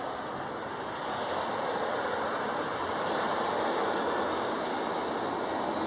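Jet engine noise of a Pelita Air Airbus A320 on final approach, a steady rushing sound that grows slowly louder as the airliner comes closer.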